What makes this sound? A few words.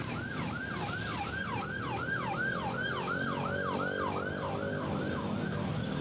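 siren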